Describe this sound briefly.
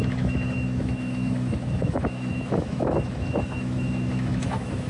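Kubota U25 mini excavator's 21 hp diesel engine running as the machine travels on its rubber tracks.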